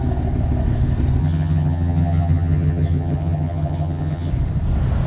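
Car engine idling steadily with a low, even rumble.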